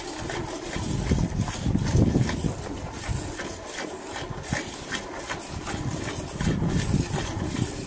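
Milk squirting from the teats into a steel pail as a cow is milked by hand, in short repeated spurts a few times a second. A low, uneven rumble runs underneath.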